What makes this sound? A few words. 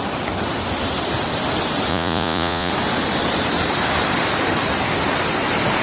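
river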